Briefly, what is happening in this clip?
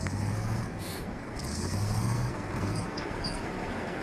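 A heavy military vehicle's engine labouring on a steep mountain track.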